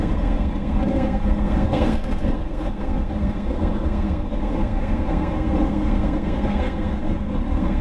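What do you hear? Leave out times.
Electric train running steadily on the JR Nara line: a continuous low rumble with a steady hum over it.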